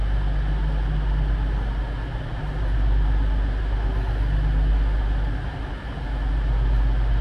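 Diesel train idling at a station platform: a steady low engine hum.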